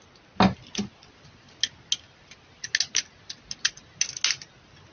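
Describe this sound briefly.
Plastic LEGO bricks clicking and tapping as they are handled, pressed together and set down on the board: scattered sharp clicks.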